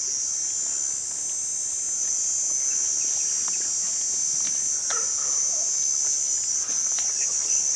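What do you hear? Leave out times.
Steady, high-pitched drone of insects in daytime forest, with faint scattered rustles and snaps of footsteps in dry leaf litter.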